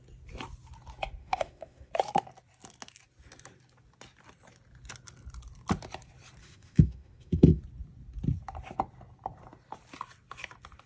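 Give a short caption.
Flexible silicone mold being flexed and peeled off a cast resin piece that is not yet fully cured: irregular rubbery crackling, squeaks and small clicks.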